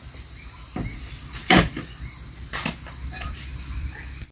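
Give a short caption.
Hammer blows.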